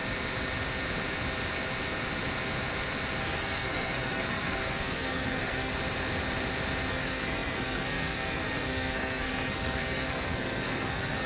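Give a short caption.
Electric motor and propeller of a foam RC model plane at steady cruise throttle, heard from on board: a steady multi-tone whine over a hiss of rushing air.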